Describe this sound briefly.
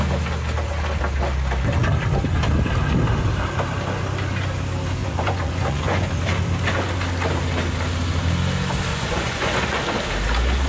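Heavy diesel construction machinery working, the engines revving up and down under load.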